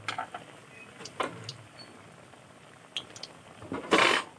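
Khurma dough pieces frying in oil in a steel kadhai, a low sizzle under scattered clicks and scrapes of a slotted metal spoon against the pan as they are turned. A louder rasp lasting about half a second comes near the end.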